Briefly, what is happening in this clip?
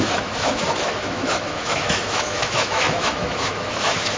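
A knife cutting and shaving the husk of a coconut.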